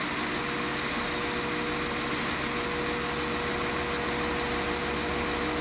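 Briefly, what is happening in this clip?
Class 66 diesel freight locomotive running as it approaches and passes close by, its two-stroke engine a steady low rumble.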